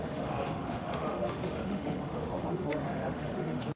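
Background chatter of many voices in a large hall, with scattered sharp clicks throughout; the sound cuts off abruptly just before the end.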